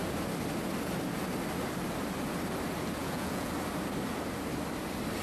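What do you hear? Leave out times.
Sea waves washing in and breaking over a flat, layered rock shore.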